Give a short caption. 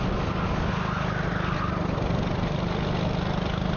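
An 18 hp super kart's engine running hard at racing speed, heard onboard, its pitch rising and falling a little as the kart brakes and accelerates.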